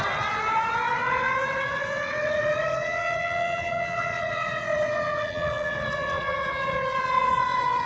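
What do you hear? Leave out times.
Outdoor public warning siren wailing through two cycles.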